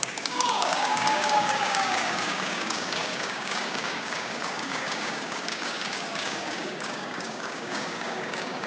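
Spectators applauding: dense clapping breaks out about half a second in, is loudest for the next couple of seconds, then eases into steadier, thinner clapping. A voice calls out briefly as the applause begins.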